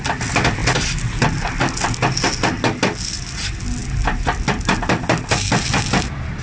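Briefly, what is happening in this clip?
A low steady background rumble.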